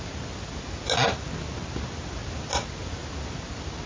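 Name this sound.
computer mouse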